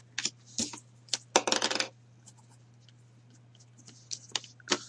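Small handling noises at a desk: a handful of sharp clicks and a short scraping rustle about one and a half seconds in, with two more clicks near the end, over a steady low electrical hum.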